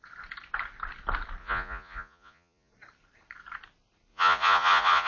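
An airsoft rifle firing a fast string of shots, about six or seven a second, starting about four seconds in. Before it, a couple of seconds of irregular scuffing and shuffling of movement.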